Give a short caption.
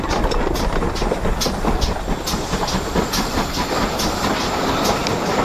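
Steam-hauled train of passenger coaches rolling past close by behind a GWR 2-8-0 tank engine. The wheels clatter and click over the rail joints.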